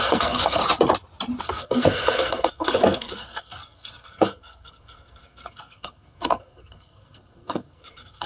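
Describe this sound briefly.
Gloved hands handling a coffee grinder's plastic housing and wiring: scattered rustles, scrapes and light clicks as wire connectors are worked at.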